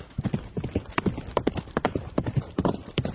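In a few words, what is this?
horse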